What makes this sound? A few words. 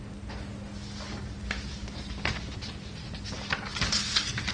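rustling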